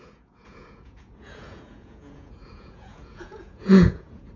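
A woman's sharp, loud gasp about four seconds in, her voice dropping in pitch, after soft breathy sounds: a gasp of surprise and emotion.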